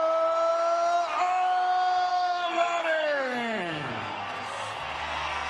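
A single voice holds one long, drawn-out shouted note at a steady pitch, then slides down and trails off about three seconds in.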